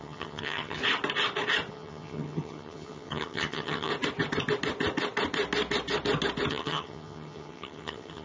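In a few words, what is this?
hand file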